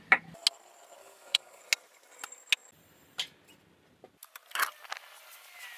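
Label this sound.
clicks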